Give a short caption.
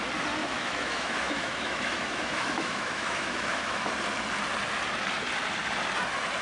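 Steady rushing splash of a pond fountain's water jet.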